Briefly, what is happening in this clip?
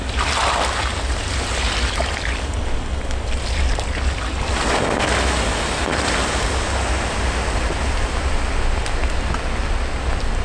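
Water poured from a collapsible bucket onto a campfire's hot embers, hissing and sizzling as it turns to steam.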